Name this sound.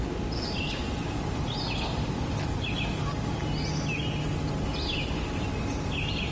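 animal call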